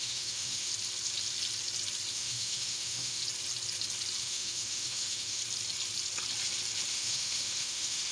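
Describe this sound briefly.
Chicken pieces frying in a pan with sautéed onions, tomatoes and garlic: a steady sizzle.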